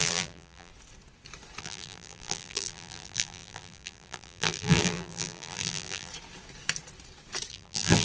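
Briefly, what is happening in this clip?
Hands squeezing and crumbling powdery gym chalk and letting it sift and patter back onto a heap of chalk dust.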